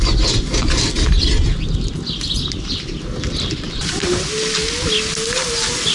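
Light scrapes and clicks of a metal spatula and metal pots against an iron griddle (saj) over a wood fire. In the second half there is a fine hiss with a faint wavering tone, and a few sharp clinks near the end.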